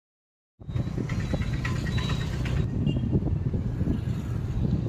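Freight train of hopper wagons rolling past: a steady rumble with irregular wheel clatter. It starts suddenly about half a second in and cuts off abruptly at the end.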